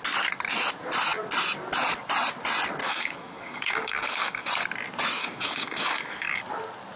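Aerosol spray paint can sprayed in short, rapid bursts, about four a second, onto airsoft gun parts. There is a brief pause with a click about three and a half seconds in, and the spraying stops near the end.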